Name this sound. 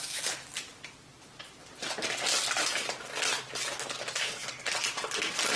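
foil bag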